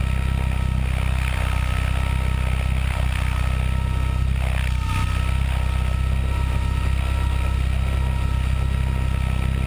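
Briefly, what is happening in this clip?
Small RC helicopter carrying the camera, heard from on board: steady rotor and motor noise with a heavy low rumble and a steady whine.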